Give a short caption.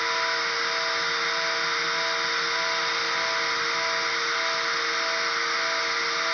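Home-built CNC PCB drilling machine running, its small spindle motor giving a steady high whine as it drills holes in a circuit board.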